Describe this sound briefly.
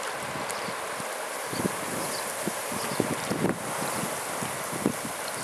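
Waterside wind and rippling water making a steady hiss, with many soft, irregular knocks and clicks throughout.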